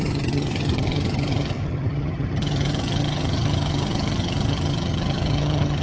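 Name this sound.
small engine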